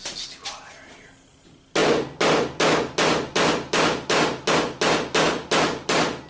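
A body pick hammer taps a high spot down on the 1977 Camaro's steel hood panel. There are about a dozen even, quick strikes, roughly three a second, starting about one and a half seconds in, and the panel rings low under each blow.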